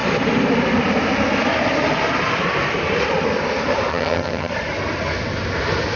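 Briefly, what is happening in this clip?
Marine AV-8B Harrier II jet running loud and steady in slow, gear-down flight. Its sound gradually loses its high hiss as the jet moves away.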